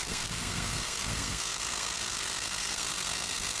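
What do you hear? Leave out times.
Two cordless brushless impact drivers, a Skil and a Milwaukee, running together with their impact mechanisms hammering as 1-inch spade bits bore into a wooden beam.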